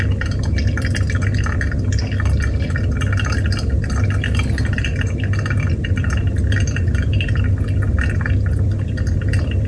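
Brewed coffee dripping and trickling from a Hario V60 dripper into the glass server below, a light, steady patter of small drips. In the last few seconds hot water is poured slowly from a gooseneck kettle onto the Drip-Assist.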